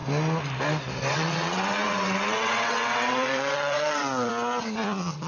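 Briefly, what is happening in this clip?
Rally car engines on a stage.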